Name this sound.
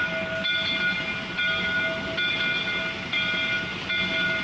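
bell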